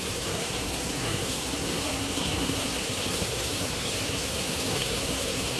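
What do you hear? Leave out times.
Heavy rain pouring onto a road and bare ground, a steady hiss of water with a constant hum underneath.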